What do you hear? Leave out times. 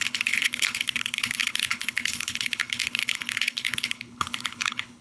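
Continuous fast typing on a Ginkgo65 65% mechanical keyboard with Hades linear switches, GMK keycaps, a polycarbonate plate, silicone gaskets and case foam: a dense stream of key strikes broken by a few brief pauses.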